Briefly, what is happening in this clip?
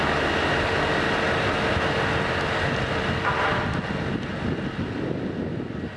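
Truck diesel engine running at raised revs to power a loader crane's hydraulics while it hoists a heavy load.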